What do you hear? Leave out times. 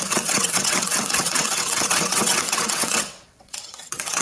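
Wire whisk beating whipping cream in a ceramic bowl, a rapid rhythmic clatter of the wires against the bowl.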